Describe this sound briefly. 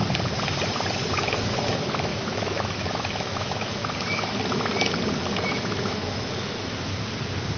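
Water trickling and splashing around a kayak on a slow river.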